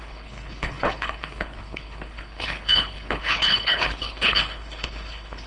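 Cup and saucer clinking against a tray as they are carried and set down: a scatter of light clinks, several with a short high ring, coming thickest in the second half.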